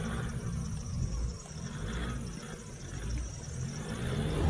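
Off-road vehicle engines running during a mud recovery, a low rumble that swells and fades several times and grows loudest near the end, with some squeal mixed in.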